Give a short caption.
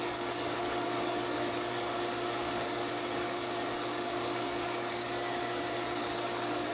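Small benchtop metal lathe running with a steady whine from its motor and drive while the cutting tool takes light cuts from the spinning workpiece held in the three-jaw chuck.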